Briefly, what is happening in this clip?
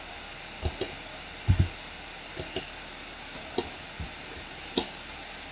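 Computer mouse clicks and keyboard key presses: a dozen or so short, sharp clicks at irregular intervals, some in quick pairs.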